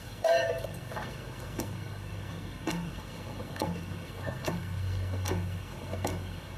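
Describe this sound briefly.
Wire whisk beating thick batter in a bowl.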